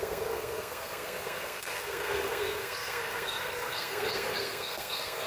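A bird calling a run of short rising high notes, about three a second, through the second half, over a steady outdoor hiss.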